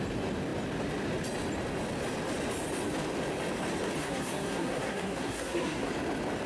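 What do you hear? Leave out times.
Freight train's tank cars and covered hoppers rolling past: a steady rumble of steel wheels on rail, with brief high-pitched wheel squeals now and then.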